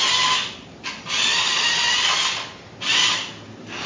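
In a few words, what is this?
RC car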